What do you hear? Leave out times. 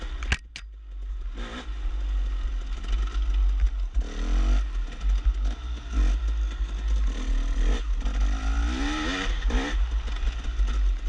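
KTM dirt bike engine revving up and down repeatedly as the throttle is worked through tight trail riding, with rattling from the bike and a low wind rumble on the microphone.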